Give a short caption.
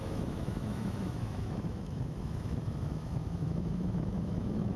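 Quicksilver MX ultralight's two-stroke engine running steadily, buried in heavy wind noise on the microphone.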